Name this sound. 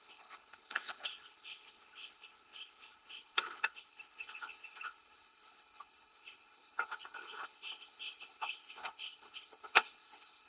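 insects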